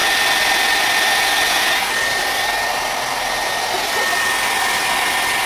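Blow dryer running steadily, pushing hot air through a hose into a soft bonnet dryer cap: an even rush of air with a steady high whine.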